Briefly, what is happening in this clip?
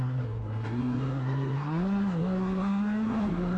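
Škoda Fabia Rally2 evo's 1.6-litre turbocharged four-cylinder engine heard from inside the cabin, its pitch rising and falling again and again as the car accelerates, lifts and shifts gears on a rally stage.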